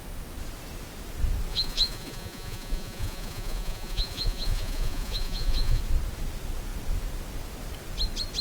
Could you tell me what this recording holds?
Soundscapes > Nature
Daytime atmospheric field recording of various distant bird calls.